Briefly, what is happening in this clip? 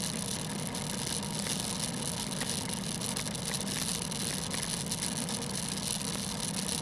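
Steady wind and tyre noise from a bicycle ride on wet roads in rain, heard as an unbroken rushing hiss on the action camera's microphone.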